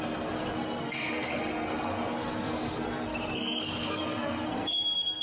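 A referee's whistle blown about four and a half seconds in, one high held note that starts abruptly. Before it, a steady hum fills the large indoor sports hall, with a few short squeaks of sneakers on the wooden court.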